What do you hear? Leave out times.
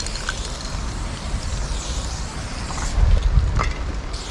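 Aerosol spray paint can hissing in long spurts as paint is sprayed onto a wall.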